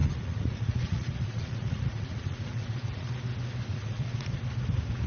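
Hunter Studio Series ceiling fan running at speed: a steady low motor hum with the rumble of air moving. A few quick high clicks come right at the start.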